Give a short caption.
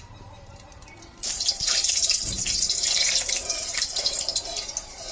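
Cooking oil poured into a hot iron kadai.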